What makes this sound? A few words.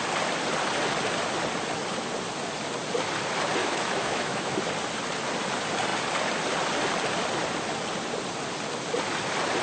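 waves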